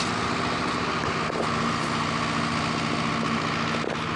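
Steady engine hum of street traffic, with a few short clicks.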